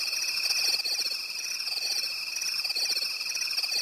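Chorus of calling frogs: a continuous high pulsing trill with lower croaks repeating irregularly, about once or twice a second.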